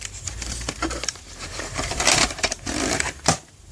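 A plastic VHS clamshell case and its cassette being handled: light rubbing and rustling, with two sharp clicks of plastic about a second apart in the second half.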